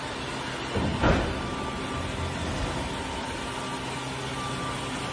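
Airbus A380 main landing gear extending during a gear swing test: a steady mechanical hum with a few steady tones, and a single knock about a second in.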